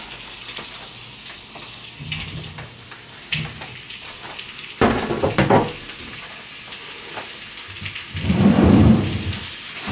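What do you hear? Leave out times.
Potatoes frying in butter in a pan.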